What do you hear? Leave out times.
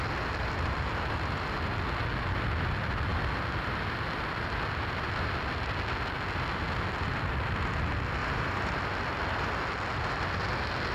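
RS-25 liquid-hydrogen/liquid-oxygen rocket engine firing on a test stand: a steady, unbroken roar of deep rumble and hiss at an even level.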